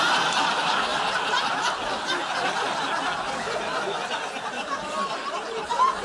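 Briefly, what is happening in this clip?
A large audience laughing together.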